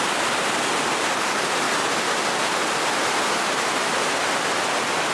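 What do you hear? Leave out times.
Steady, even rush of a tall multi-tiered waterfall's water plunging and splashing onto rock.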